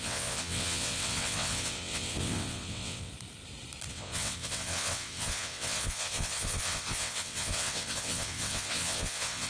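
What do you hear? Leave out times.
Ground fountain firework spraying sparks with a continuous hiss and dense crackling.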